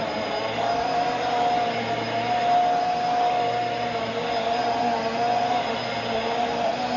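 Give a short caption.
Bissell upright bagless vacuum cleaner running steadily while being pushed over carpet. Its motor tone wavers slightly in pitch, with a thin high whine above it.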